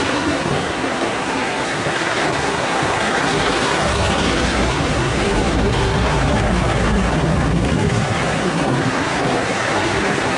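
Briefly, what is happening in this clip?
Tractor engines running as tractors pull away one after another.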